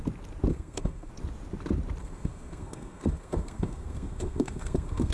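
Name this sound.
kayak hull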